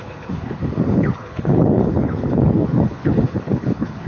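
Wind buffeting a phone's microphone in uneven gusts, loudest from about one to three and a half seconds in.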